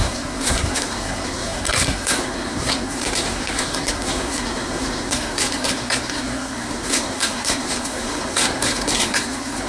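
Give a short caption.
Tarot cards being shuffled and handled: scattered light clicks and taps.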